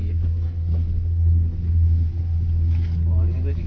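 Steady low rumble inside a cable-car gondola cabin as it travels along its cable, with a faint voice or two near the end.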